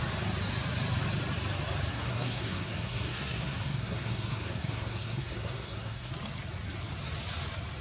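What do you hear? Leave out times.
A steady high-pitched insect chorus with a fast pulsing buzz, over a low steady rumble.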